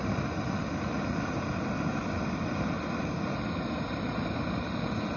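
Backpacking canister stove burner running with a steady hiss, heating a pot of water.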